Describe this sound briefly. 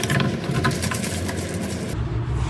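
Gimbap being rolled and pressed in a bamboo mat: light clicks and rustling of the bamboo slats, laver sheet and gloved hands.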